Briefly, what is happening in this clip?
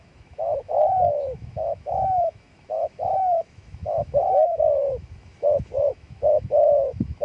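Spotted doves cooing: a long run of short coo notes in quick clusters, some falling in pitch.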